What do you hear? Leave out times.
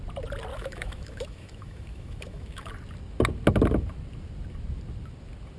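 Kayak paddling: the paddle blades dip and swish through the water.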